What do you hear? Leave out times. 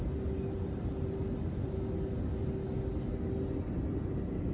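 A vehicle in motion, heard from inside.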